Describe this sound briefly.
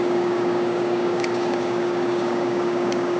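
Rotary compressor of a 1970s Whirlpool 6,000 BTU window air conditioner running on its own with the fan stalled, a steady loud hum with a few faint clicks. With no airflow over the condenser the pressure climbs and the compressor is working harder.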